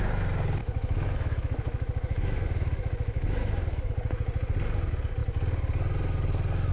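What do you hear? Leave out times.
KTM Duke 390's single-cylinder engine running steadily.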